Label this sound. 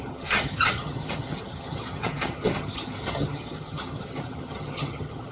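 whiteboard marker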